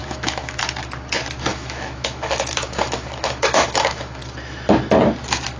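Hard plastic clicking and crackling as the pod is worked loose from the roof of a Treasure X Aliens toy capsule, with a louder knock about five seconds in.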